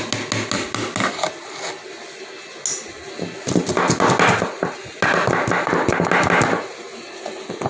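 A metal spoon tapping against a cake tin in a quick run of clicks, then two stretches of scraping and rattling as a layer of cake batter is spread in the tin.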